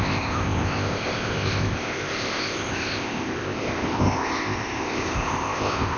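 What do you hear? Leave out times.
Car engine idling close by with a steady low hum and some wind on the microphone.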